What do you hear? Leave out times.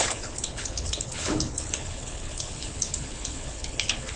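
Hot oil in a kadai faintly crackling and popping with many small, irregular pops as fried pakoras are lifted out with a wire skimmer.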